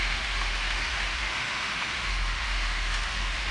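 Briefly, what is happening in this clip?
Whole Caribbean spiny lobsters deep-frying in a pot of hot vegetable oil.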